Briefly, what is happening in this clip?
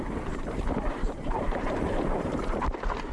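Mountain bike descending a dry, rough dirt trail at speed: a steady rush of wind on the microphone and tyres on dirt, with frequent clattering knocks from the bike over bumps and roots.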